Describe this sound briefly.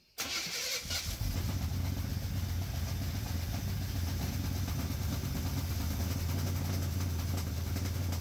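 Carbureted Chevrolet engine of a 1987 Chevrolet K10 running just after its first start following a head gasket replacement.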